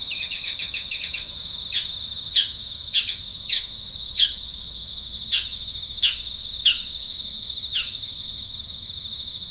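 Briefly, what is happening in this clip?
Insects, crickets by the sound of it, droning steadily on one high pitch, while a bird gives short, sharply falling call notes.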